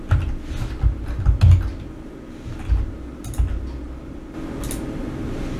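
Scattered clicks and taps from a computer mouse and keyboard, about eight in the first few seconds, the loudest just before two seconds in, over a faint steady hum.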